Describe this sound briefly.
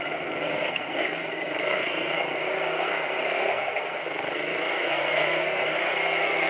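Motorcycle engine running steadily while riding over a rough rocky road, with occasional knocks and rattles from the bumps.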